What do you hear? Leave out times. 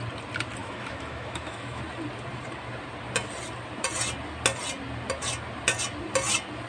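Metal ladle scooping stewed chicken liver and gizzard adobo out of a stainless steel pot and tipping it into a glass dish.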